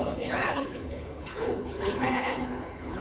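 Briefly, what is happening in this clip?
Indistinct chatter of several people's voices.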